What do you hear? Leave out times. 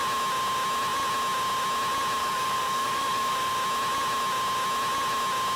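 A man's open-mouthed scream, stretched out into one unbroken, high-pitched "aaaa" that holds the same pitch and loudness without a break.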